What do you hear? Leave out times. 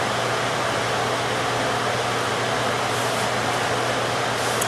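Steady room tone.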